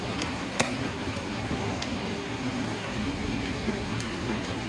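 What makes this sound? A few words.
dishes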